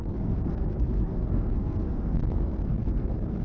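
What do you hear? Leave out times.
Airliner jet engines at takeoff power heard from inside the cabin, a loud steady rumble as the plane rolls down the runway.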